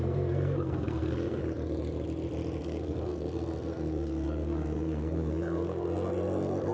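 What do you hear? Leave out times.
An engine running steadily nearby, its pitch drifting slightly, with faint voices in the background.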